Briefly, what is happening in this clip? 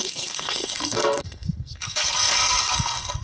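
Whole spices (coriander seeds, black peppercorns, cumin) rattling and scraping as a wooden spatula stirs them in a dry metal pan.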